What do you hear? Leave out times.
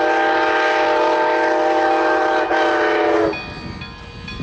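Steam locomotive chime whistle sounding two long blasts.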